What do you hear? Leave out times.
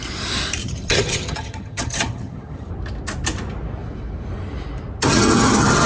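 Clicks and small rattles of keys and switches being handled.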